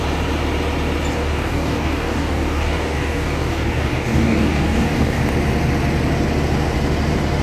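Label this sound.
crane engine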